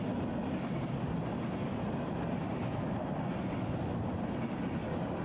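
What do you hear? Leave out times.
Freight train of tank cars and loaded flatcars rolling past at steady speed: a continuous wheel-on-rail rumble with regular clickety-clack as the wheels cross rail joints.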